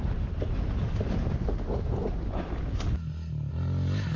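Small 110cc four-stroke dirt bike engine running as the bike is ridden down a rough dirt trail, heard from the onboard camera with a constant jumble of bumps and rattles. About three seconds in the sound cuts abruptly to a steadier, cleaner engine note.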